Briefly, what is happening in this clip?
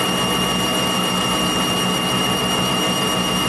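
Metal lathe running steadily, a boring bar set in the bore of the spinning bullet mold.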